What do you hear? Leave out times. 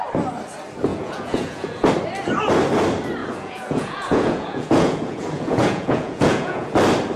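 Repeated heavy thuds and slams of bodies hitting a wrestling ring's canvas, mixed with people shouting and calling out between the impacts.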